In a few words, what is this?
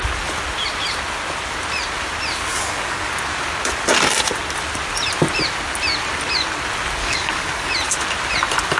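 pots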